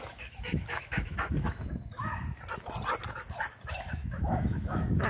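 Dogs in rough chasing play, giving a quick, irregular string of short vocal sounds.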